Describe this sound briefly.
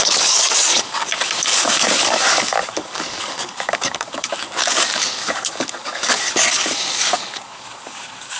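Hands working plastic console trim and wiring harness connectors.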